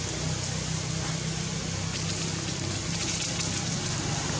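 A steady low engine-like hum, with a few faint crackles, such as dry leaves being stirred, between about two and three and a half seconds in.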